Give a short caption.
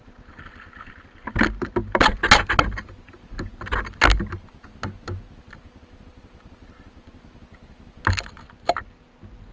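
Sharp knocks and clatters as a freshly caught dogfish is brought aboard and handled in a small inflatable boat.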